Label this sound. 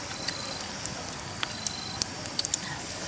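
ambience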